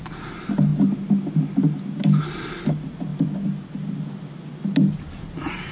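Handling noise as electrical cable and zip ties are worked against overhead wooden joists: a quick run of dull low knocks for a few seconds, some rustling, and two sharp clicks, the louder one about four and a half seconds in.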